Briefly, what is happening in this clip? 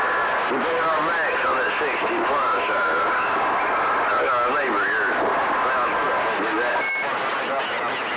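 CB radio receiving long-distance skip.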